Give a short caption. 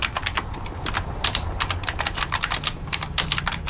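Typing on a computer keyboard.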